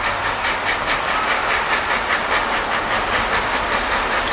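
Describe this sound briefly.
A 2-6-2T steam tank locomotive, Quincy Railroad #2, working toward the listener with its exhaust and running gear growing steadily louder as it approaches.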